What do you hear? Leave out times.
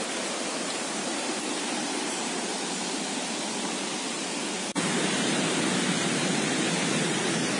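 Rushing water from waterfalls and a cascading rocky stream: a steady, loud wash of noise with no distinct pitch.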